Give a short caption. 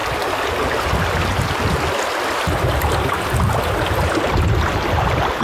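Small stream's water rushing and burbling steadily over rocks.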